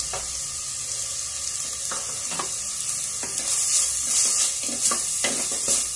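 Chopped onions sizzling in hot oil in a clay pot, stirred with a wooden spatula that scrapes and knocks against the pot's sides many times. The sizzle gets a little louder about halfway through.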